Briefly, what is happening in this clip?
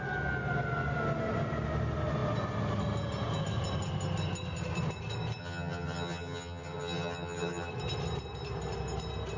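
Fire engines passing in procession with engines running.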